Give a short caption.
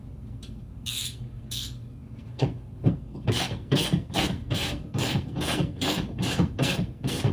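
Hand ratchet worked back and forth to tighten an actuator mounting screw in a car door frame: two swings.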